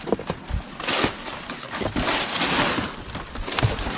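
Footsteps on stone steps with a burst of dry rustling, about a second long in the middle, as stiff palm fronds brush past.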